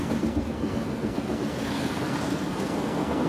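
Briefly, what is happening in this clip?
Double-stack intermodal freight train rolling past, its cars rumbling and wheels clattering over the rail joints.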